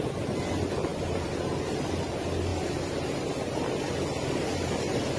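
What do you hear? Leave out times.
Steady low drone of a boat's engine under a constant rush of wind and water.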